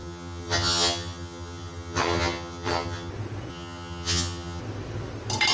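Steel kitchen utensils clinking against a small stainless-steel pot, four sharp clanks a second or so apart; the last, near the end, comes as steel pot tongs clamp onto the pot's rim.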